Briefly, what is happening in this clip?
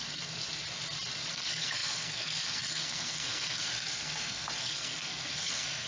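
Mutton mince with onions and spices sizzling in hot oil in a kadai while a wooden spatula stirs and scrapes it through. A steady hiss, broken by a few sharp clicks.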